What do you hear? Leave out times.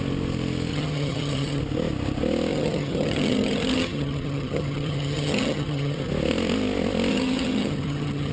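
Dirt bike engine under way on a rough trail, revving up and down again and again as the rider works the throttle.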